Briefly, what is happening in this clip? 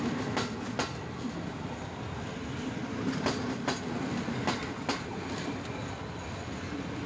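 Passenger coaches of a long PKP Intercity TLK train rolling past, a steady rumble with the wheels clacking over rail joints in repeated clusters of sharp clicks.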